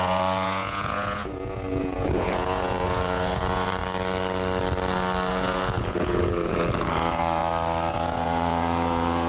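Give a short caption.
Kawasaki Ninja 250R parallel-twin engine through a Two Brothers aftermarket exhaust, accelerating.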